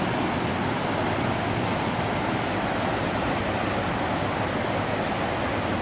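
The South Alouette River in flood, its fast, swollen water rushing and churning in a steady, even noise.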